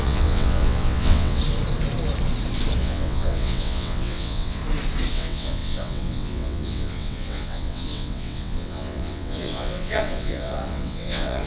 岐頭遊客中心, Baisha Township - Small pier
Small village, Traffic Sound, Small pier, Visitor Center
Penghu County, Baisha Township, October 2014